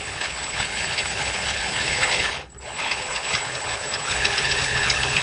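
Cordless drill/driver running as it drives a screw into an antenna's mounting clamp, a steady high whine with fine rapid clicking. It stops for a moment a little under two and a half seconds in, then runs again and stops near the end.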